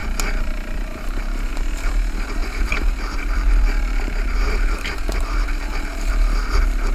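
Off-road bike ridden down a rocky trail: a steady rumble of wind on the microphone under a faint low hum, with a few sharp knocks and rattles as the bike hits stones.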